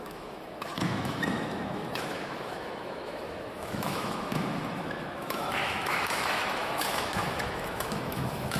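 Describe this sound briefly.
Badminton doubles rally in an echoing hall.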